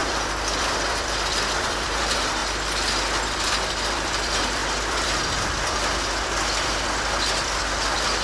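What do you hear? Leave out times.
An old hay bale elevator running steadily, its chain and slats clattering continuously as it carries small square bales up, with a tractor engine running under it.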